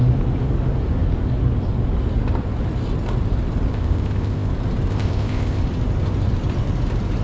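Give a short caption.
Wind rumbling over the microphone of a camera on a moving bicycle, with tyre and road noise underneath.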